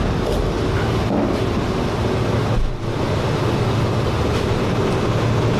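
A steady mechanical drone with a constant low hum, with one loud thump a little before halfway through.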